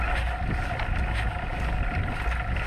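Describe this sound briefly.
Fat-tyre mountain bike rolling along a dirt forest trail: a steady low rumble of tyres on the ground with a constant hum above it and frequent small knocks from roots and rocks.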